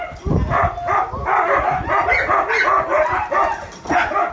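A yard full of sled dogs barking, yipping and whining over one another in a continuous chorus of excited calls, the clamour of dogs eager to be picked to pull the training cart.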